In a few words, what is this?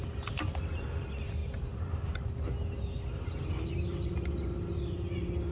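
bird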